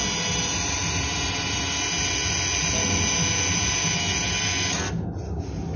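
Electric parking brake actuator motor on the rear brake caliper of a BMW X1 F48 running with a steady whir, driving the caliper piston back to release the rear brake for a pad change. It stops about four and a half seconds in.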